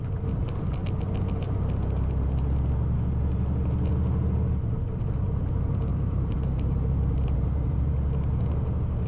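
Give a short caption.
Peterbilt semi truck's diesel engine and road noise heard from inside the cab while driving, a steady low drone that shifts a few times as the engine speed changes.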